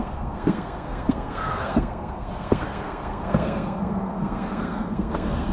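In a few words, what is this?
footsteps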